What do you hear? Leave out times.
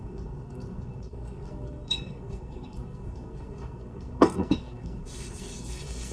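Someone eating macaroni salad quietly: small clicks of a metal fork against a bowl.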